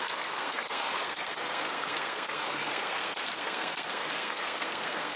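Steady patter of water drops falling onto a pool's surface, like light rain, with brief sharper splashes every second or so.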